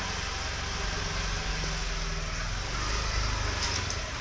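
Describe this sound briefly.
Street traffic noise: a steady low rumble of motorbike engines passing close by.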